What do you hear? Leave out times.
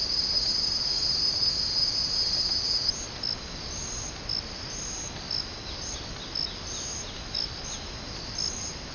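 Dense chorus of tropical forest insects.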